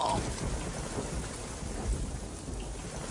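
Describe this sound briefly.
Low rumble of thunder with a faint rain-like hiss.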